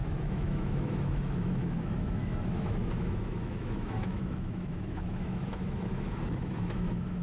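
Car engine and road noise heard from inside the cabin, a steady low hum with a few light clicks.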